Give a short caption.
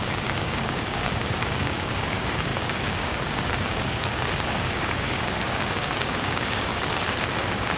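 Steady light rain: a dense, even patter of raindrops, with now and then a single drop standing out as a faint click.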